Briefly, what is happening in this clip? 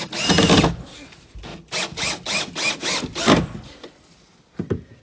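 Cordless drill driving 3-inch screws through the bottom of a wall frame into the floor joists: a short motor whine.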